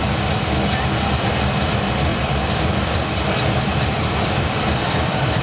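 Inside a Karosa C954E intercity bus cruising along a country road: the diesel engine drones steadily under tyre and road rumble, with faint ticks and rattles from the cabin.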